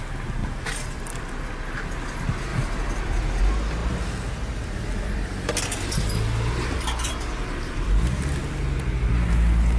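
Car engine running low from inside the cabin, its rumble rising as the car pulls away in the last few seconds. A few sharp metallic clinks and rattles come through in between: coins being paid into the bridge's toll machine.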